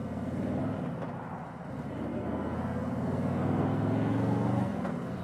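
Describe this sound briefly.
Harley-Davidson touring motorcycle's V-twin engine pulling under way.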